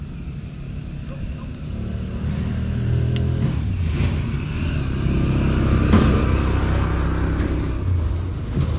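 A motor engine passing, growing louder to a peak about six seconds in and then fading.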